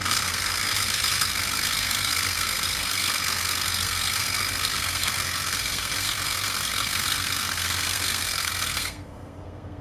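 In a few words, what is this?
electric motor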